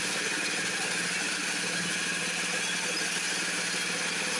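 Heavy-duty grain mill running steadily and loudly, grinding oven-roasted wheat into flour.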